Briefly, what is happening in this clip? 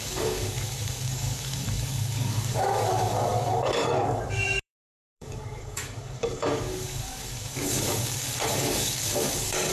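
A metal spatula stirs and scrapes bitter gourd and potato pieces around an aluminium kadhai, with a light sizzle of frying and several sharp clinks of the spatula against the pan.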